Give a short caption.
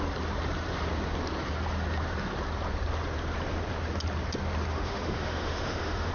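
A boat engine idling steadily under wind and water noise, with a few short sharp clicks.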